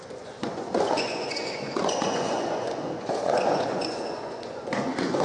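Soft tennis rally: a soft rubber ball struck back and forth by rackets, about half a dozen sharp hits, echoing in a large indoor hall, with players shouting.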